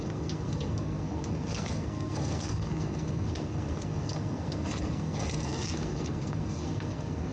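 Zebra doves moving about a wire cage: scattered light taps and rustles of feet and wings on the mesh and perch, a handful over several seconds, above a steady low hum.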